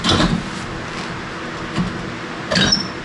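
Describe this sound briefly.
Rusty worm-drive fireplace damper squeaking in four short, high-pitched bursts as its corkscrew is turned, the last the loudest. The rusted mechanism is not working properly; the sweep believes the hinges holding the damper plate are rusted out, so the screw pushes against the plate instead of opening it.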